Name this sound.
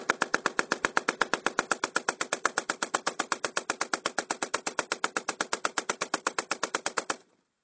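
machine gun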